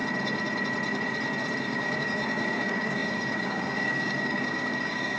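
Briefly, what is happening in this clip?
Centre lathe running steadily with its chuck spinning a metal shaft during a turning operation: an even machine sound with a constant high-pitched whine.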